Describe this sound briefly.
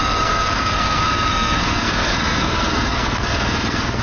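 UH-1Y Venom helicopter in flight heard from inside its open-door cabin: steady rotor and engine noise with a constant high whine and no gunfire.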